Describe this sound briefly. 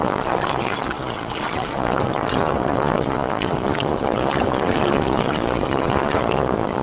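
Wind blowing over the microphone on open, choppy water, with the wash of small waves.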